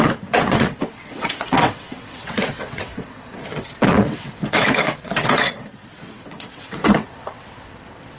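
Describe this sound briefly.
Hard plastic Keter Connect toolbox and organizer clattering and knocking as they are lifted apart and set down, in several separate bursts.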